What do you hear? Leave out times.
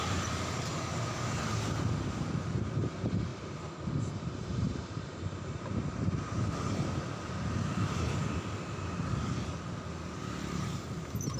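Riding noise of a bicycle picked up at its handlebars: a steady low rumble of tyres and wind.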